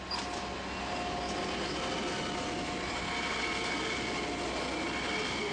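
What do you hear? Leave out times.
Metro-North commuter train on the Hudson Line running through the station.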